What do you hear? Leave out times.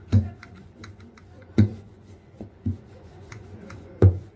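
Wooden rolling pin rolling out paratha dough on a stone countertop.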